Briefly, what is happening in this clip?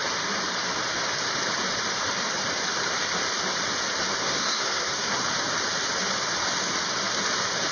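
Small waterfall spilling over rock ledges into a creek pool: a steady, even rush of falling water.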